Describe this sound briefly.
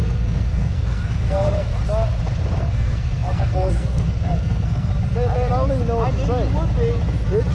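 Two men talking over the steady low rumble of idling Harley-Davidson touring motorcycle engines.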